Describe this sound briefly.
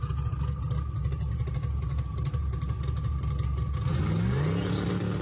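Modified sixth-generation Camaro drag car's engine idling loudly and choppily.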